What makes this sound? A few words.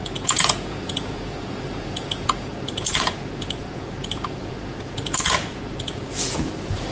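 computer keyboard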